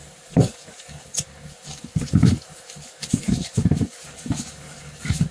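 A spoon scooping raw minced meat and pressing it into a hollowed-out small pumpkin: short, irregular soft knocks.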